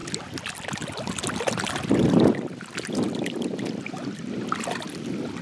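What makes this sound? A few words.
lake water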